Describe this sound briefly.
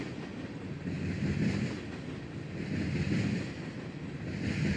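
A freight train of tank cars rolling past.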